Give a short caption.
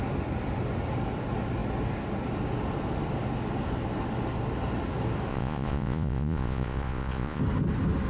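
Steady rumble of a moving Amtrak passenger train heard from inside the coach, wheels running on the rails.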